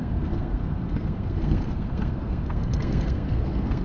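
Steady in-cab running noise of a Nissan Navara's 2.5-litre turbo engine cruising at about 100 km/h, with tyre road noise off the wheels. The exhaust drone is gone, tamed by a newly fitted muffler in the 3-inch straight-through system.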